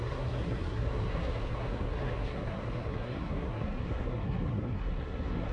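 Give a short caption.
Suzuki V-Strom 650 XT's 645 cc V-twin engine running at road speed, its pitch rising and falling through the bends, mixed with heavy wind rumble on the microphone.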